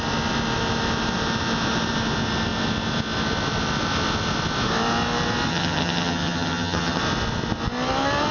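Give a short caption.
Honda CBR1000RR Fireblade's inline-four engine under way, first holding a steady note.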